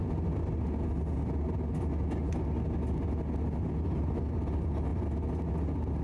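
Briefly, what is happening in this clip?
Steady low drone of airliner cabin noise in flight, the engines and the airflow along the fuselage.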